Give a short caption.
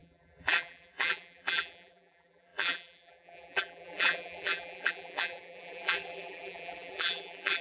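A steel hammer striking a flat steel ring with bolt holes laid against an anvil.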